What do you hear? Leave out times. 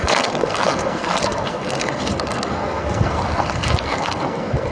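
Fingers scraping and scooping wet sand out of a plastic toy dump truck's bed, a few short gritty scrapes.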